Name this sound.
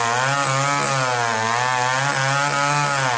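chainsaw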